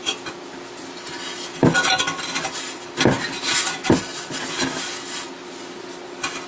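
Light metallic clinks and taps with faint rustling as a nylon starter rope is knotted at a lawnmower's recoil starter pulley, a screwdriver wedged through to hold it. A few sharper clicks stand out about one and a half, three and three and a half seconds in.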